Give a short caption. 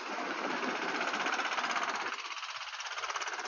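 Old bus's engine running, a loud deep rumble inside the cabin.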